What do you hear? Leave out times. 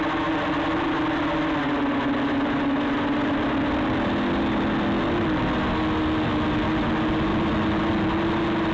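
Electric motors and propellers of a small multirotor drone, heard loud and close from its onboard camera.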